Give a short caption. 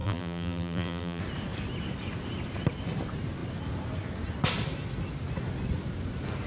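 A football being kicked: a few light touches of the ball.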